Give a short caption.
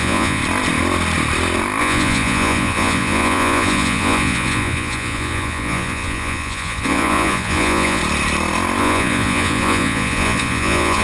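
Dirt bike engine on a trail ride, revving up and falling back again and again as the throttle opens and closes, with rattling and knocks from the bike over the rough ground.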